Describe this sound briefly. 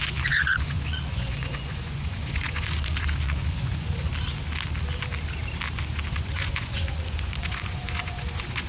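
Rainbow lorikeets feeding, giving a few short chirps now and then amid light pecking clicks, over a low steady rumble.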